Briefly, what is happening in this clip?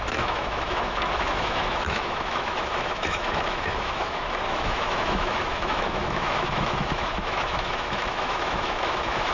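Heavy storm rain and wind, a loud steady rush.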